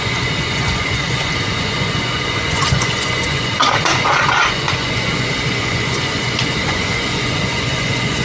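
Soju poured into a pot of water, chicken and vegetables: a brief run of sharp splashes about four seconds in, over a steady hum.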